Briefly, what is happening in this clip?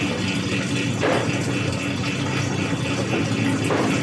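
Fuel trickling steadily through a hose from a motorcycle fuel tank into a plastic mineral-water bottle, with about six brief louder gurgles. The tank is being drained to get out rainwater that has got into the fuel.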